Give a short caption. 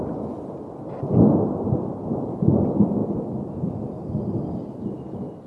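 A clap of thunder.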